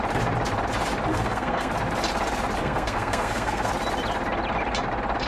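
Toy remote-control excavator's small electric motor and gearbox whirring steadily with a rattle of gear clicks as its arm hauls up a toy tractor.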